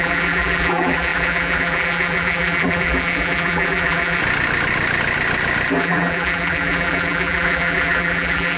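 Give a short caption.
Band sawmill running steadily without cutting, a constant low hum with a higher whine over it. About five sharp knocks of wood being handled stand out over the machine sound.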